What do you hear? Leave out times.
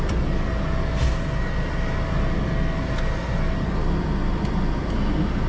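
Iveco truck's diesel engine running, heard from inside the cab as the truck moves slowly.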